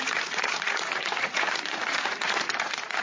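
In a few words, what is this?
applause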